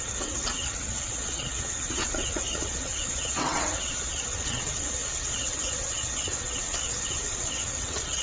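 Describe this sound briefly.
Pieces of maida dough deep-frying in sunflower oil, a light sizzle with scattered pops. Over it runs a steady high insect trill from crickets.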